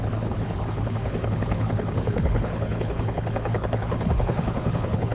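Helicopter in steady flight: a fast, even rotor chop over a low, steady engine hum.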